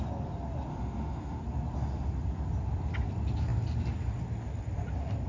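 Outdoor ambience: a steady high-pitched insect trill over a low rumble, with a few faint bird chirps.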